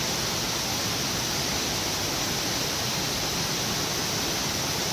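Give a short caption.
Steady rush of a waterfall and a rocky mountain stream.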